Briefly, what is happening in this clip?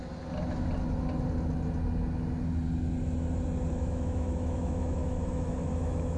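Bobcat tracked skid steer's engine running steadily under load, driving a hydraulic drive head that screws a helical pier into the ground.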